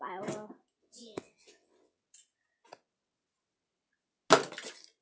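A brief indistinct child's voice, then a sharp click about a second in and a loud, short clatter near the end.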